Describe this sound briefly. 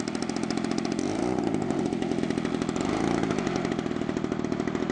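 Engine of a large-scale RC Extra 300 model aeroplane running at idle with the propeller spinning.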